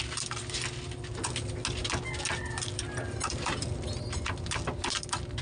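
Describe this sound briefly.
Pigeons in a wooden loft moving close to the microphone, making many sharp taps and clicks over a steady low hum.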